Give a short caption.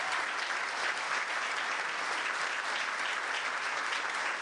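A crowd applauding: dense, steady clapping that starts abruptly and keeps going without letting up.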